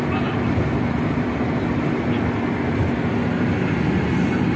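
Steady road and engine noise heard inside a moving taxi's cabin, a low rumble with a constant hum.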